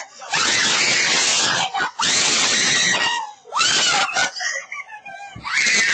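Young people screaming in disgust: two loud screams of about a second each, then shorter shrieks.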